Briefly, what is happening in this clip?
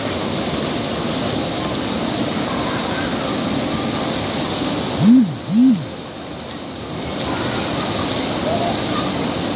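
Water pouring and splashing steadily from a water-playground structure into a shallow pool.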